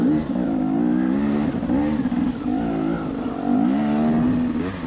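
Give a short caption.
Off-road dirt bike engine ridden over a steep, rough woodland trail, its revs rising and falling constantly as the throttle is worked.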